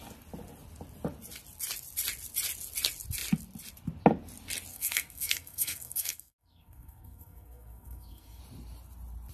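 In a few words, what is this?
spice grinder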